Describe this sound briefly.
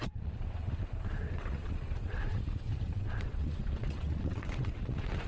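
Heavy wind buffeting on the microphone of a mountain bike racing downhill.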